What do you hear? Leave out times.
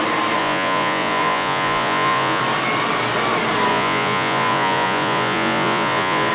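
Electrolux Olympia One (1401-B) canister vacuum cleaner running with its Rug Saver PN-4A power nozzle on carpet: a steady whine over rushing air.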